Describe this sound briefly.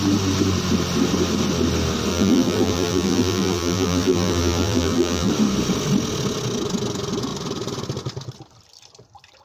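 1977 Suzuki DT9.9 two-stroke twin outboard starting with a pull on the starter rope, catching at once and running, revved up and down on the tiller throttle with its propeller churning the water in a test tank.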